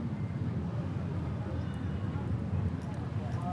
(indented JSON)
{
  "title": "Nida, Lithuania - In Front of the Administration",
  "date": "2016-07-26 17:29:00",
  "description": "Recordist: Anita Černá\nDescription: In front of the Municipal Administration building. People talking, cars and bikes passing by. Recorded with ZOOM H2N Handy Recorder.",
  "latitude": "55.30",
  "longitude": "21.01",
  "altitude": "2",
  "timezone": "Europe/Vilnius"
}